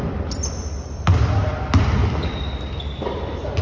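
Basketball dribbled on a hardwood gym floor: three hard bounces in the first two seconds, then thin high sneaker squeaks and a fainter knock near the end, in a hall with some echo.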